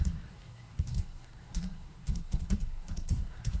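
Typing on a computer keyboard: a short pause early on, then an irregular run of keystrokes entering a short word.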